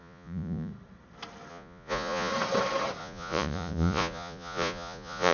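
Ricoh dye-sublimation printer printing a transfer sheet. A low thump comes just under a second in. From about two seconds in the machine runs with a mechanical whir and a steady hum, broken by repeated sharp clicks, the loudest near the end.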